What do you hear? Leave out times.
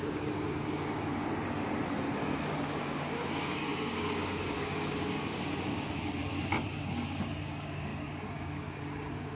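Kobelco SK380XD LC excavator's diesel engine running steadily while its hydraulics lift and swing the boom and bucket in a function check after hydraulic work.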